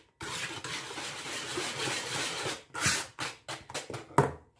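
Metal balloon whisk beating egg yolks, sugar and melted butter in a plastic bowl: a steady swishing scrape for a couple of seconds, then a run of separate clicks and knocks of the whisk against the bowl, the loudest one near the end.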